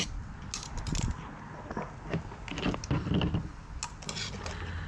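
Metal tongs clinking and scraping against a steel cooking pot as boiled mud crabs are lifted out, a series of irregular sharp clinks and knocks.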